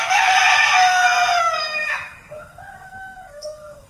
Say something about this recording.
Morning rooster (local time 5a.m.). Recorder - Tascam DR100mk3, mic - LOM Usi Pro